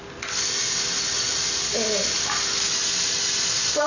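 Battery-powered electric motor in a Lego Technic logging truck replica switched on about half a second in, then whirring steadily through its plastic gears as it drives the crane round.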